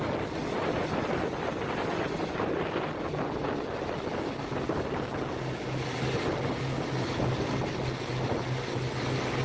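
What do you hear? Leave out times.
Freightliner M2 rear-loader garbage truck driving on a wet road, heard from the back of the truck: steady road noise and tyre hiss under an engine drone that falls in pitch in a few steps.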